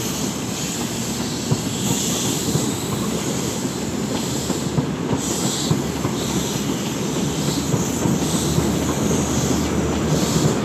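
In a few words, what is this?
train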